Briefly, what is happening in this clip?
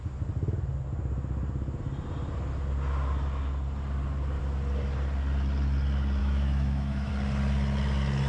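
Car engine and road noise heard while driving at a steady speed, a loud low steady hum.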